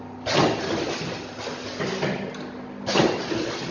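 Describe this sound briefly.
Alcohol-pad sachet making machine running in its packing cycle.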